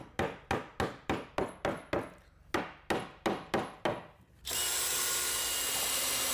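A quick, even run of about fifteen hammer blows on lumber, roughly three a second. Then, about four and a half seconds in, a DeWalt cordless drill/driver runs steadily for about three seconds, driving a self-drilling deck screw into the staging-horse frame.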